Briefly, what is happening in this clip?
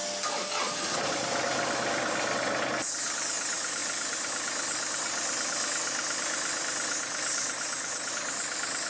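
John Deere 2038R compact tractor's diesel engine running steadily while the loader puts pressure on a twisted loader arm, with the hiss of an oxy-acetylene torch heating the steel.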